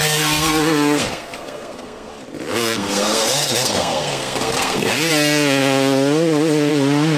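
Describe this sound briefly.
Yamaha YZ250 single-cylinder two-stroke motocross engine ridden wide open, its pitch climbing and falling again and again as the rider revs through the gears.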